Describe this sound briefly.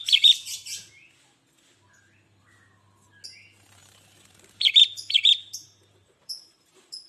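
Sooty-headed bulbul (kutilang) singing.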